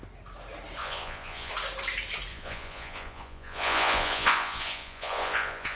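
Water sloshing and splashing in irregular swishes as a caver moves through a wet cave passage, loudest about four seconds in, with a sharp knock partway through.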